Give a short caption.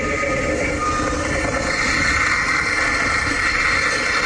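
Running noise of an electric tram heard from a camera on its trolley pole: a steady rumble of wind on the microphone with the hum and hiss of the trolley collector running along the overhead wire.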